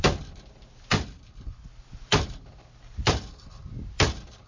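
Heavy hammer striking the bent steel front frame rail of a BMW E36 five times, about a second apart, to flatten it.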